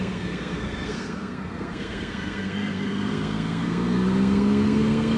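Triumph Sprint's three-cylinder engine under way: the engine note drops as the throttle eases off about a second in, then climbs steadily and grows louder as the bike pulls away again.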